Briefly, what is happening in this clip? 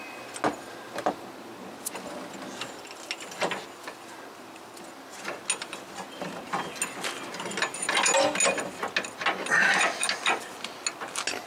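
A ratchet wrench clicking and steel tools clinking against a ball-joint press as the press is backed off after the new upper ball joint has bottomed out.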